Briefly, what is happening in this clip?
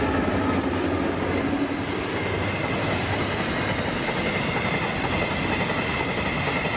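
Level-crossing bell ringing over the approaching rumble of a train.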